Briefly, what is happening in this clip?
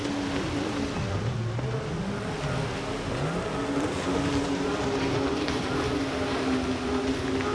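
Jet ski engines racing offshore, their pitch rising and falling again and again as the craft accelerate, turn and pass.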